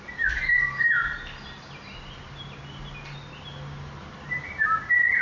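A songbird singing two short whistled phrases of falling notes, one about half a second in and another near the end, with fainter high twittering between them.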